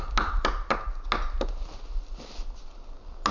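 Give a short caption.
Dry leaves and twigs rustling.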